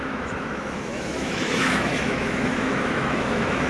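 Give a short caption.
Road traffic passing.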